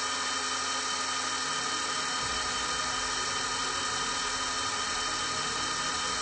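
Self-built CNC milling machine with a small end mill cutting fins into a copper tube. Its spindle gives a steady, high whine made of many fixed tones, which stops suddenly near the end.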